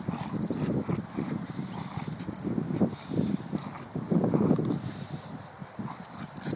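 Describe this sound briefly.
Two Staffordshire Bull Terriers play-growling while tugging a toy between them, in rough low bursts.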